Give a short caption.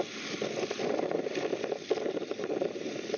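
Merlin V-12 engine of a North American TP-51C Mustang running at low power on the ground.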